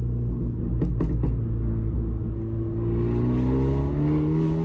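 Abarth 124 Spider's turbocharged 1.4-litre four-cylinder, breathing through a Monza exhaust with its valves wired open and a 200-cell sports cat, heard from the open cockpit. It runs with a steady note in a lower gear, then rises in pitch and gets louder from about three seconds in as the car accelerates. A few short cracks come about a second in.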